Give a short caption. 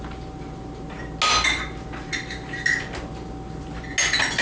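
Metal pots, lids and kitchen containers knocking and clinking as they are moved about on a stovetop and counter.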